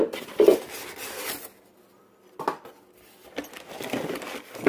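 Foam packing and a cardboard box rustling and scraping as a garbage disposal is handled out of its shipping box, with a few short knocks and a sharp one near the end.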